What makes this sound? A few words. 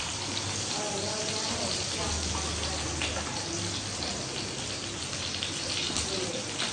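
hiss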